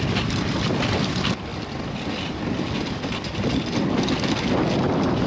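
Dog sled on the move over snow and ice: a steady rumbling, scraping noise from the runners, with wind on the microphone. The noise drops briefly about one and a half seconds in.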